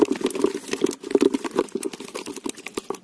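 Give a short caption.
Small live fish flapping inside a wet cast net on mud.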